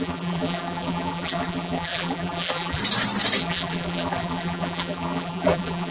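Aluminium foil crinkling and rustling as it is unfolded from a flattened piece of fried plantain, with a couple of sharp clicks from metal kitchen tongs, one about three seconds in and one near the end.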